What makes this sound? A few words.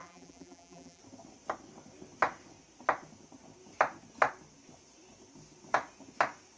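knife chopping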